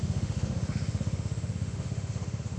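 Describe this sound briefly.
A vehicle engine running with a low, rapid pulse.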